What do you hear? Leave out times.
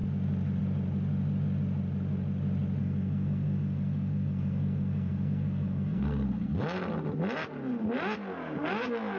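Ferrari California V8 through an aftermarket Fi exhaust, revving up and down with a few sharp cracks.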